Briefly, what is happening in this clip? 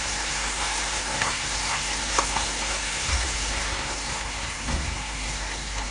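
Onions and bell peppers sizzling in hot oil in a pan as tomato sauce is poured in and stirred with a slotted spatula. The sizzle slowly dies down, with scattered light knocks and scrapes of the spatula against the pan.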